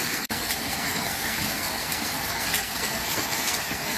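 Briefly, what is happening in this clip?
Heavy rain and hail falling on garden beds and paving: a dense, steady hiss with many small sharp ticks of hailstones striking.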